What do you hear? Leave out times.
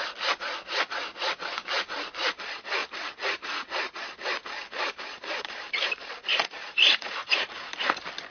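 Wooden frame saw cutting through a branch with fast, even back-and-forth strokes.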